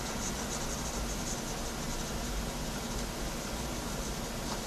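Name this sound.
tablet pen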